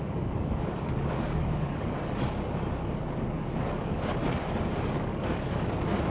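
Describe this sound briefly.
Heavy rain and tornado winds buffeting a stopped car, heard from inside the cabin, over the steady low hum of the car's idling engine.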